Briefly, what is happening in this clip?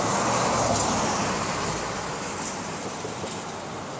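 Road traffic.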